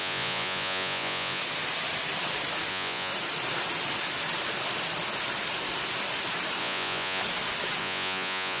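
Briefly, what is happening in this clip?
Waterfall rushing steadily as water pours down a rock face into a plunge pool, an even hiss.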